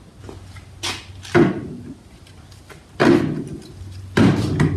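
Scattered sharp knocks and clicks of hands handling a plastic battery charger and its plug at a wall socket, with a quick run of clicks near the end.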